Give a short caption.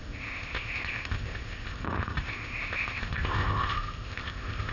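Wind buffeting the microphone over a flowing river, faint and steady.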